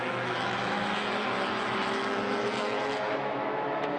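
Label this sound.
race car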